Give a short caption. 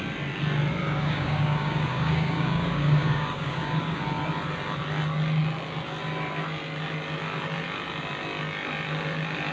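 Electric pet grooming clipper running with a steady buzz as it shaves through a dog's matted coat.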